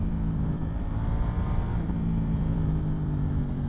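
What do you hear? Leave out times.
KTM 790 Duke parallel-twin engine through an Arrow Pro-Race exhaust, heard while riding. The revs climb and drop back again and again as the rider works the throttle through the bends.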